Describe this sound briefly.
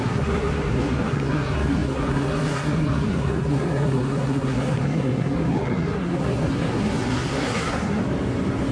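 Roadside traffic noise: a steady low engine hum, with vehicles passing by a few times.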